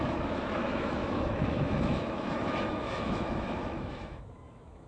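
MD 902 Explorer helicopter flying low overhead, its turbine and rotor noise loud and steady. The sound cuts off abruptly about four seconds in, leaving a much quieter background.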